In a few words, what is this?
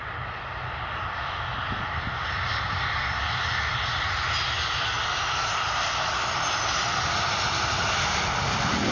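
jet airliner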